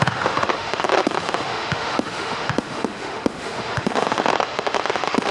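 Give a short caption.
Aerial fireworks shells bursting.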